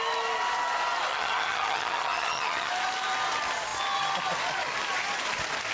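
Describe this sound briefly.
Studio audience applauding steadily, with voices whooping and shouting over the clapping.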